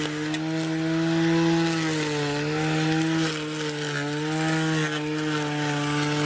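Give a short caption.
Cordless 12-volt string trimmer running, a steady electric motor whine with the line swishing through thick dandelions and grass.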